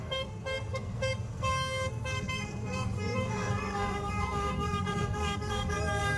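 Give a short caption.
Several golf cart and side-by-side horns honking over and over at different pitches, mostly short toots with a few long holds.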